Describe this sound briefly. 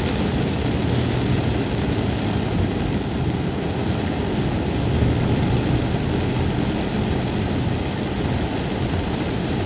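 Heavy rain drumming steadily on a car's roof and windshield, heard from inside the cabin, with the car's engine humming low beneath it at times.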